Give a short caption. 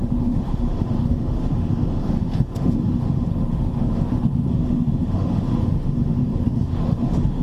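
Cockpit noise of a Cessna Citation Sovereign twin-turbofan business jet rolling out on the runway just after touchdown: a steady low rumble with a faint steady hum over it.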